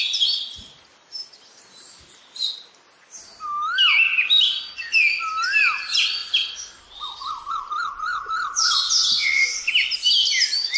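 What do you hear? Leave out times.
Several birds chirping and singing: quick high chirps, with rising whistled notes and a trill.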